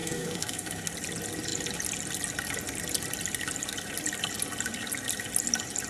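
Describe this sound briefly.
Aquarium water and air bubbles from an air stone fizzing and splashing steadily at the surface.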